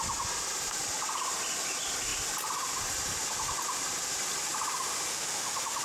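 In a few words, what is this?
bird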